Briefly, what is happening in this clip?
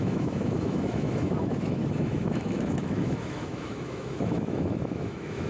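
Wind rushing over a phone's microphone with the rumble of a motor scooter riding along a road.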